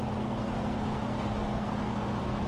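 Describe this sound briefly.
Kolb Firefly ultralight's engine and propeller running steadily at high power, heard from a camera mounted on the aircraft with air rushing past the microphone.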